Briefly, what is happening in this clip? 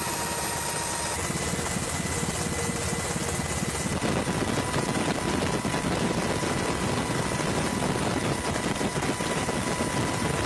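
Steady aircraft engine noise with a constant high whine, as heard on board the aircraft.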